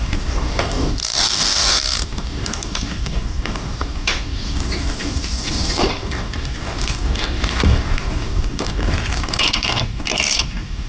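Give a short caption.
Fishing line being pulled in by hand across a concrete bank: small clicks and scrapes.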